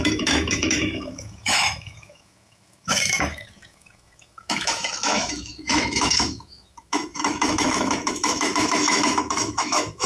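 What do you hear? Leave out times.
Hot oil crackling and dripping as fried murukku is lifted out of a metal pot with a slotted steel spoon, the spoon scraping against the pot.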